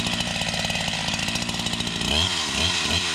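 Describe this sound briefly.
Large chainsaw running.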